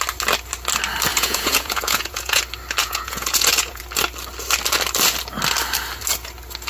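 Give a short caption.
Silver foil ration pouch holding a whole wheat tortilla, crinkling and tearing as it is ripped open and worked by hand: dense, irregular crackles.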